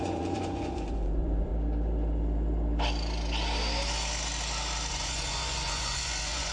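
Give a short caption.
Stick welding with a 3/32-inch 7018 rod on carbon steel.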